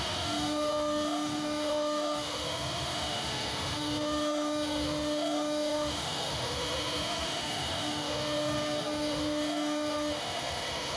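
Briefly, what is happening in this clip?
CNC router spindle running, its cutter carving a relief pattern into a wooden panel: a steady whine over a noise of cutting.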